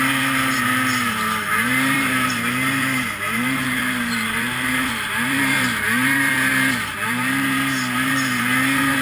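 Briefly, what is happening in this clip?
2022 Ski-Doo Freeride 850 two-stroke snowmobile engine running at high, steady revs under load as it climbs through deep snow.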